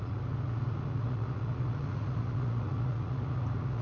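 A steady low hum with a faint even hiss above it, unchanging throughout.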